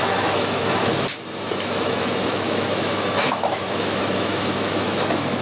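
Metal lathe running while its tool cuts through steel bar stock at the chuck. A little over a second in, a sharp click comes as the piece parts off and the cutting noise drops away. A metallic clink follows about two seconds later.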